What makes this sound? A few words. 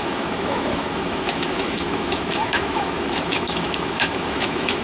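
kitten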